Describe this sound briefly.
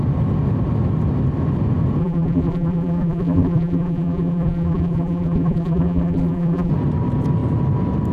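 Cabin noise inside an Airbus A350-900 on final approach, heard from a window seat beside its wing-mounted Rolls-Royce Trent XWB turbofan.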